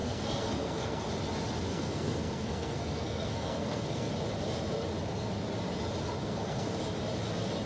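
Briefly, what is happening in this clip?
Kolkata tram car running along its rails, heard from inside the car: a steady, loud rolling noise of wheels and car body.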